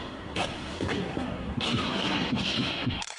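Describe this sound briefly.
Footsteps scuffing and tapping on a dirty concrete floor, with scattered sharp knocks.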